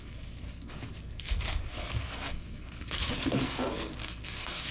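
Plastic bubble wrap crinkling and rustling as it is handled and laid flat, with a couple of sharp clicks in the second half.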